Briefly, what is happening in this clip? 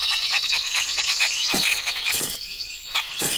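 Birds chirping and trilling as background ambience.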